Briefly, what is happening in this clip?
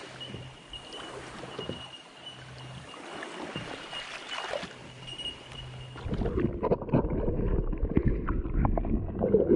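Water sloshing and gurgling around a kayak hull, with a faint steady high whine.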